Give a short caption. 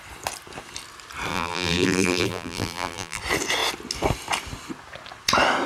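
Close-miked mukbang eating sounds.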